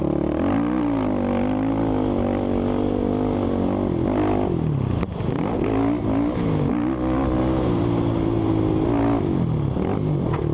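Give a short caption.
A 450cc sport quad's single-cylinder four-stroke engine, heard from on board, revving hard on a rough dirt track, its pitch rising and dropping again and again with throttle and gear changes. Clattering knocks come over the bumps.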